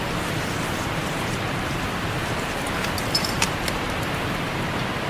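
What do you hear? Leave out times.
Steady rushing of stream water running over a rock slab.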